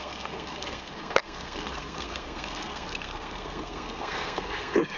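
Small fishing boat under way on a lake: a steady low rumble with water and wind noise. There is a sharp click about one and a half seconds in, and a short, louder sound near the end.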